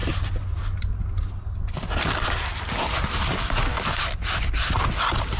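Box and packaging being opened and handled: irregular rustling, crinkling and tearing of cardboard, tape and bubble wrap, with a sharp click about a second in.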